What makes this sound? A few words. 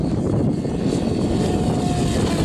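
RC helicopter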